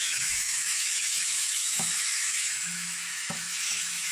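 Raw chicken strips sizzling in hot olive oil with onion and garlic in a stainless steel pan, as a steady hiss, while they are stirred with a spatula. The spatula clicks sharply against the pan twice, about two seconds and three and a half seconds in.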